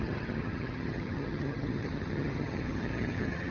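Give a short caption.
Road traffic at a roundabout.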